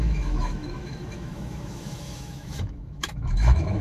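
Suzuki Baleno engine running at raised revs with the accelerator held, giving a low, steady sound that swells near the end, with a sharp click about three seconds in. The unwanted noise is the exhaust silencer vibrating under the car, which the owner puts down to it having been struck on a potholed road.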